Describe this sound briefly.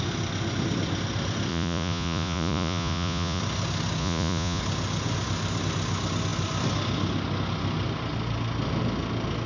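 Diesel engine of a backhoe loader running steadily as it moves and carries a steel column on its front forks.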